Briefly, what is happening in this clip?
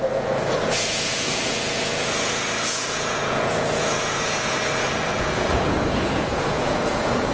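R46 subway train at a station platform.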